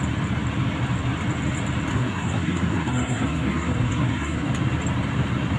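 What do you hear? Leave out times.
Truck driving at road speed, heard from inside the cab: a steady engine drone mixed with road and wind noise, heaviest in the low end.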